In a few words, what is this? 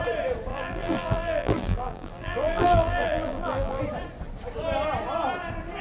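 boxing punches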